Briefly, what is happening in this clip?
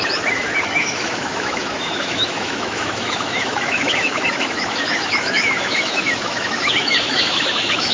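Steady rushing of a waterfall with wild birds calling over it.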